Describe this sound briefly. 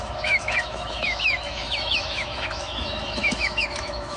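Chickens clucking softly.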